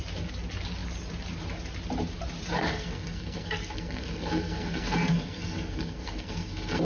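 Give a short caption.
Rats scrabbling over a glass tank trap and its wire-mesh lid: scattered light clicks and knocks of claws and bodies on glass and metal, over a steady low background hum.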